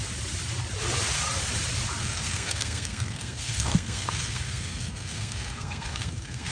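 Reed and cattail stalks rustling as someone pushes through them, with a few light clicks and snaps among the rustle.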